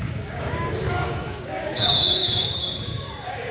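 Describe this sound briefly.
Basketball being dribbled on a hardwood gym floor during play, with short high sneaker squeaks and players and onlookers talking, all echoing in a large gymnasium.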